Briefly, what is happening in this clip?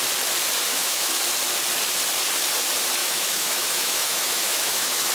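Steady rushing of a waterfall pouring into a rock pool, an even hiss-like roar with no breaks.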